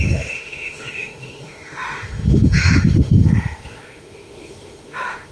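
Whole garlic cloves tipped from a plastic strainer onto raw goat meat: a quick run of soft thuds about two seconds in, and a lighter one at the start. Birds chirp faintly in the background.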